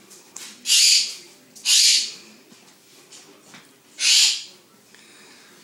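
Pet bird hollering three times: loud, harsh, hissy calls about half a second each, the last one after a gap of about two seconds.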